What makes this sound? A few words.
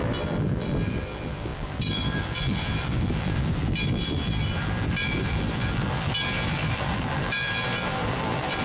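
steam train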